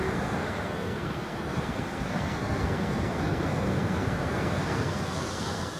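Ocean surf and wind on the microphone, a steady rushing noise that eases near the end.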